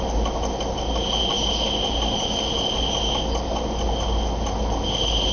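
Gas-fired Stuart 504 model steam boiler running while it builds steam pressure: a steady hiss with a thin, high whistle-like tone that drops out for about a second and a half after the middle and comes back near the end.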